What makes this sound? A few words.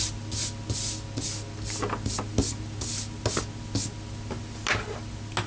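pencil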